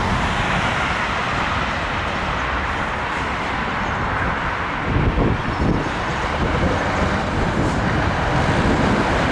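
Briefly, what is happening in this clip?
Heavy trucks driving past with steady engine and tyre noise.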